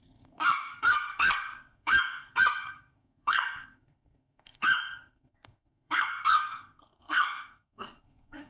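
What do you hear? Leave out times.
Yorkshire terrier barking at its new dog bed in short, high-pitched yaps, about twenty of them in irregular bursts, some in quick runs of three or four.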